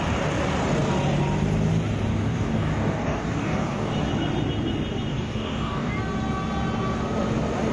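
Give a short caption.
Tractor engines running loudly as a convoy of tractors drives past, with short horn toots along the way.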